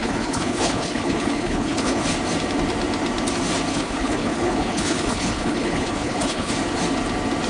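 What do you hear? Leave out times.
Hanwha DECAN F2 pick-and-place machine running, a steady mechanical hum with a faint steady whine.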